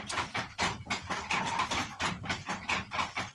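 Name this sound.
clicking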